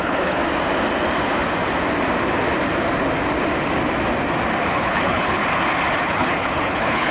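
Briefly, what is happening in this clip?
Boeing 747-400's four jet engines whining on landing, the whine falling in pitch.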